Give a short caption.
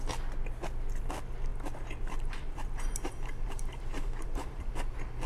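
A person eating close to the microphone: chewing mouthfuls of stir-fried cabbage and rice, with many small sharp clicks of chopsticks against a rice bowl, over a steady low hum.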